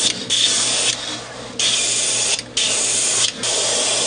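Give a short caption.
Gravity-feed airbrush spraying chrome paint onto a wooden lure.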